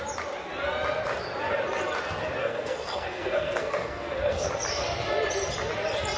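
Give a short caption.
Basketball game in an echoing gymnasium: the ball bouncing on the wooden court, with voices of players and onlookers shouting and calling all through.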